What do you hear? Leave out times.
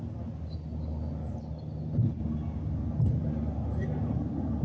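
Players' voices calling across a small-sided football pitch, with several sharp thuds of the ball being struck.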